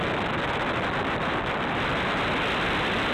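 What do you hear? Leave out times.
Loud, steady rush of wind and propeller noise from a radio-controlled Super Cub model plane in flight, picked up by its onboard camera's microphone.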